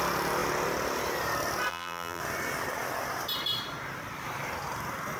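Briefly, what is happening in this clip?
Busy city street traffic: motorbike and car engines running past.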